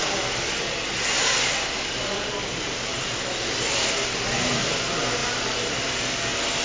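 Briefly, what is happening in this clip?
Several rear-wheel-drive RC drift cars running together, their electric motors whining and rising and falling in pitch as they drift around the track. A steady low hum lies underneath.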